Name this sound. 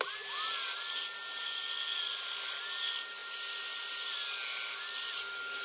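power tool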